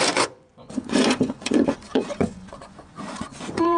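Metal car suspension parts being handled by hand: scattered knocks, clicks and rubbing as a rear strut, coil spring and control arm are worked loose, with a brief pitched squeak near the end.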